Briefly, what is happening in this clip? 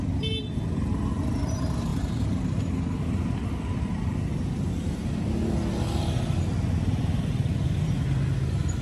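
Busy street traffic: a steady low rumble of passing cars and motorbikes.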